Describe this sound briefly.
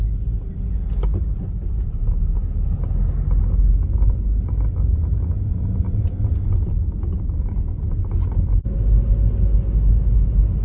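Inside a moving van's cabin: a steady low rumble of engine and tyre road noise.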